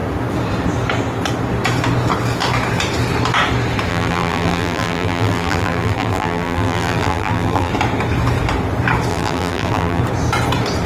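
A mixing spoon clicking and scraping against the bowl in irregular taps as flour is stirred into a butter, egg and sugar batter for biscuit dough, over a steady low hum.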